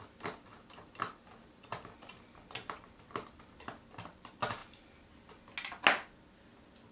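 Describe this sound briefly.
Small screwdriver clicking and tapping against screws and metal parts inside an opened 2011 Mac Mini as a screw is worked loose. The light clicks are irregular.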